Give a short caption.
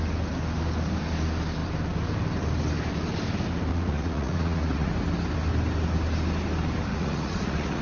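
Navy MH-60S Seahawk helicopters running on the flight line, their twin turboshaft engines and rotors making a steady low drone.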